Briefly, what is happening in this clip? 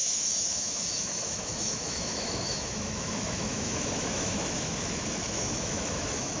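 Canadian Pacific freight train's cars rolling past at close range: a steady rumble of steel wheels on the rails, with high-pitched wheel squeal that comes and goes.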